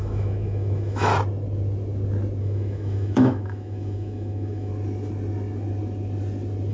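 Flour being poured into a plastic basin and handled, with soft scraping and light clicks, one sharp knock about three and a half seconds in, and a few quicker clicks near the end, over a steady low hum.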